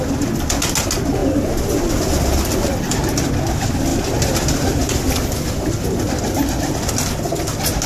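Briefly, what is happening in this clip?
A flock of domestic pigeons cooing steadily.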